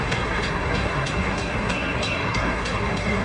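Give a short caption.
Diesel freight locomotive's engine running steadily at idle: a constant loud rumble with a few steady high tones over it.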